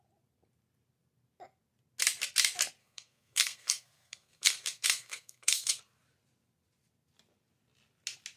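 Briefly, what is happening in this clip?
Clear plastic clamshell container crinkling and clattering as a toddler shakes it.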